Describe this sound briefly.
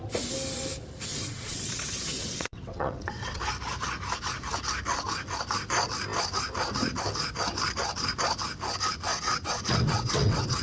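Steel axe blade, forged from leaf spring, being sharpened by hand on a stone.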